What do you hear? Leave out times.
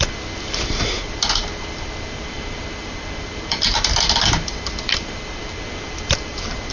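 Computer keyboard typing.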